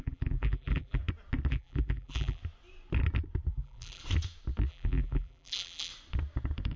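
Clatter of an indoor airsoft game: a rapid, irregular run of clicks and knocks with short hissy bursts about three and a half and five and a half seconds in.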